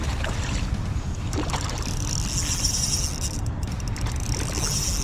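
Wind buffeting the microphone in a steady low rumble while a hooked trout splashes at the surface on a tight line. There are two short high hissing bursts partway through.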